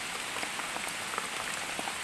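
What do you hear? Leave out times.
Steady rain falling, with many scattered drops heard as small separate taps.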